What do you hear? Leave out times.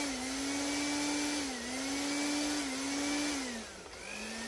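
National juicer-blender base with a newly replaced motor, running with no jar fitted.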